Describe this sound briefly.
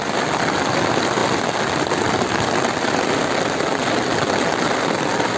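Steady rain falling on a concrete rooftop terrace and its plant pots.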